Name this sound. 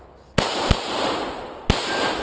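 gun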